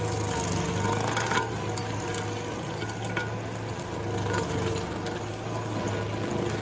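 Rayco RG80 stump grinder running steadily under load, its New River Revolution cutter wheel, on the dull side, grinding into the stump. A constant engine drone with a crackling hiss of chips and grit being thrown.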